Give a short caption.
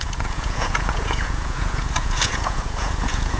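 Wind buffeting a handheld camera's microphone as a steady low rumble, with scattered clicks and knocks from handling as the camera is moved.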